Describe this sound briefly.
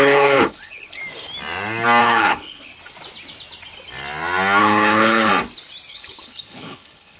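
Zebu cattle mooing.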